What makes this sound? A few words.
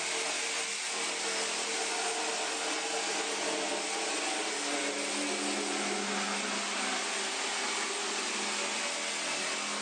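power tool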